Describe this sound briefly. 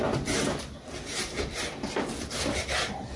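Kitchen knife chopping yellow pepper on a wooden cutting board: a run of uneven knocks of the blade against the board.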